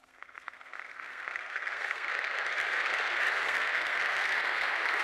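A huge open-air crowd applauding in response to a speech, on an old 1942 recording. The applause swells over the first couple of seconds, holds loud, and begins to die away near the end.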